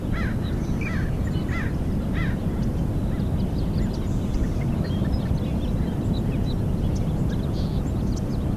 Soundscapes > Nature
birds by the bay - los osos - 01.02.24
Birds chatter and flutter. Los Osos, California Recorded with Zoom H6 xy mic or ms I don't remember which